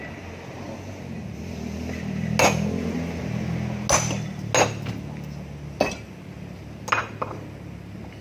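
Metal hand tool striking rock as stone is broken out by hand: six sharp, ringing clinks at uneven intervals, starting about two and a half seconds in. A faint low drone runs underneath and fades out about two-thirds of the way through.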